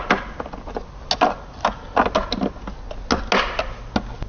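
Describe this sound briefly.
Irregular plastic clicks and knocks as bulb holders are handled, pressed and twisted into the back of a plastic tail light housing.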